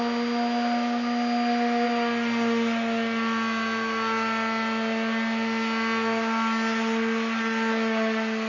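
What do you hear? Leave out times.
Electric palm sander sanding a wooden 2x4, running at a steady speed: a constant motor whine with the rasp of the sanding pad rubbing on the wood.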